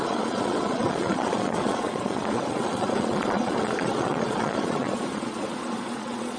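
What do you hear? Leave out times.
Go-kart's small engine running through a lap, heard from on board, its note steady with the loudness swelling and easing. Several brief rushes of noise cut across it.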